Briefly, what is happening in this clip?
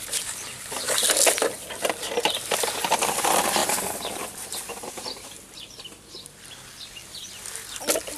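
Plastic toy trucks being handled: many sharp clicks and knocks of plastic parts.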